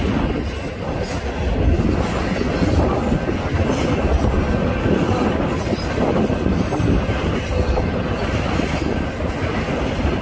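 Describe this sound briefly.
Double-stack intermodal freight cars rolling past close by: a steady, loud rumble of steel wheels on rail with thin, steady squealing from the wheels.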